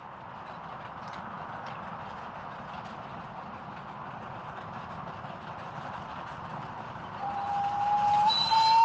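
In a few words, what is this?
steam locomotive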